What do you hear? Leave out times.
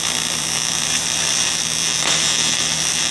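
AC TIG welding arc on 1/8" aluminum diamond plate, buzzing and hissing.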